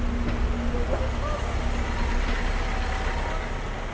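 Low engine rumble of a double-decker bus driving past along a city street, over general traffic noise.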